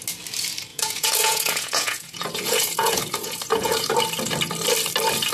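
Whole spices sizzling as they go into hot ghee in a nonstick pot, with repeated knocks and scrapes of a wooden spatula stirring them.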